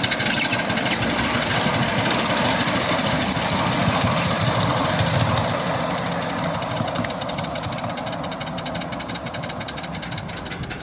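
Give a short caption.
A 7.5-inch gauge live steam locomotive and its train running on a riding track.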